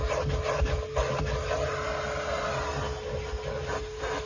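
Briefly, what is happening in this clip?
Rubbing and scrubbing against a surface, coming in irregular bursts, over a small motor running with a steady whine.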